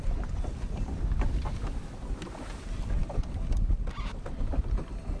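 Wind buffeting the microphone in a heavy, uneven rumble over open water, with scattered light knocks as a fish is netted beside the boat.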